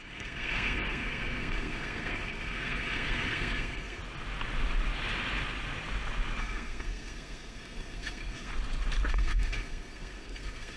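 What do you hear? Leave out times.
Mountain bike running fast down a dirt forest trail, heard from a helmet camera: wind buffeting on the microphone and tyres rolling over dry leaves and dirt.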